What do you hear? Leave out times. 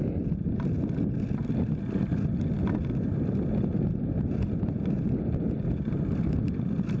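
Steady low wind rumble on the microphone of a camera mounted on a moving folding bike, mixed with tyre and road noise, with a few faint clicks.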